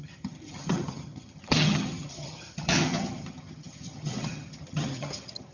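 Aikido breakfalls: bodies of thrown partners slapping and thudding onto the mats, about five sharp impacts roughly a second apart, each ringing on briefly in the hall.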